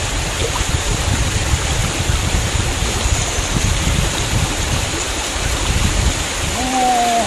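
Small waterfall spilling over a stone weir into a stream: a steady rush of water. About six and a half seconds in, a brief pitched sound joins it.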